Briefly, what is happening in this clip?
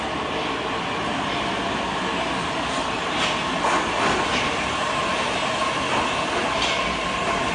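81-722 'Yubileyny' metro train pulling into a station and slowing to a stop. A whine falls slowly in pitch as it brakes.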